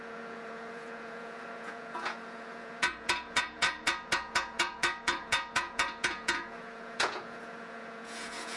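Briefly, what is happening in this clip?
Metal repair work.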